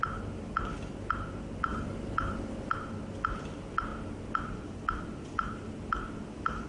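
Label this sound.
metronome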